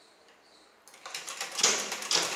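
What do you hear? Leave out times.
Sewing machine stitching along the edge of a cotton petticoat.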